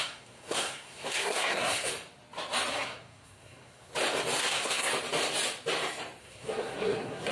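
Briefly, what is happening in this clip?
A spoon stirring and scraping through grated green papaya in a large aluminium pot of water, knocking against the pot in repeated clattering bursts.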